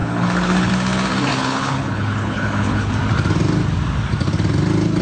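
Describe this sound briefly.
Honda Beat FI scooter's small single-cylinder fuel-injected engine running at idle just after being started, its idle speed shifting up and down slightly. The idle has not yet settled after the ECU and throttle-position reset, which the mechanic takes as a sign that the reset must be repeated.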